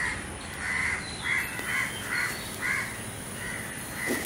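Crows cawing faintly in the background: a string of short calls, about two a second.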